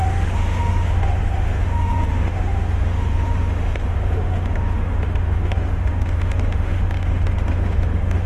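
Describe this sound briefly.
Steady rain pattering and crackling on an umbrella close to the microphone, over a strong steady low rumble.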